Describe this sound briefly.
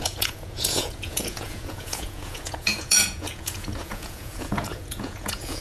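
A person eating, chewing and crunching food in a run of small irregular clicks over a steady low hum.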